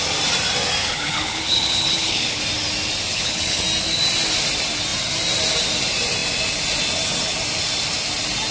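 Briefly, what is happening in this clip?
A steady mechanical drone with a high whine that slowly wavers in pitch.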